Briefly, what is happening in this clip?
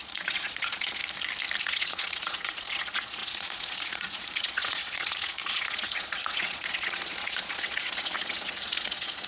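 Batter-coated tilapia fillets frying in hot oil in a pan: a steady, dense sizzle and crackle with many sharp pops.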